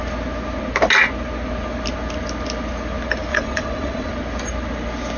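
Makeup containers being handled while rummaging for a product: one sharp clack about a second in, then a few faint light clicks.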